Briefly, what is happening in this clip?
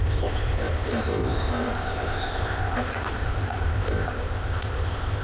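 Honeybees humming from an opened hive full of bees, a steady buzz with a low drone. A few sharp clicks come through over a low rumble.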